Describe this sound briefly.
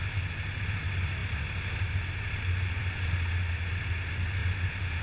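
A Piper Warrior's four-cylinder Lycoming engine and propeller idling with a steady low drone as the plane rolls out on the runway after landing.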